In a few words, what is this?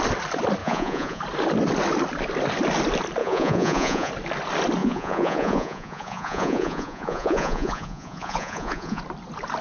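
water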